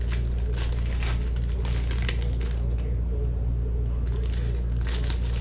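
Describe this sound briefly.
Wrappers of 2020 Panini Contenders football card packs crinkling and tearing as packs are ripped open and the cards handled, in many short irregular crackles.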